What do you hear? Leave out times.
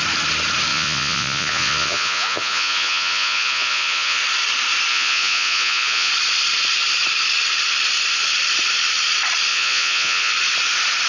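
Longtail boat's engine running steadily at cruising speed, a loud, unchanging drone with a high whine, over rushing water and wind.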